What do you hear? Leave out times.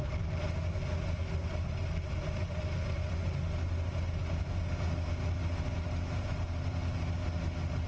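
Kitfox light aircraft's engine and propeller running steadily in flight, a constant low drone with wind rushing over the externally mounted camera.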